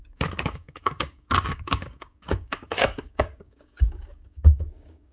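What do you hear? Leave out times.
Clicks, knocks and rattles of metal and plastic parts as a demolition hammer's housing is bolted together.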